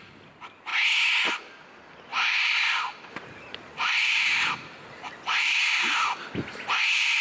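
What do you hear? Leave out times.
Recorded wombat shrieks played back over a sound system.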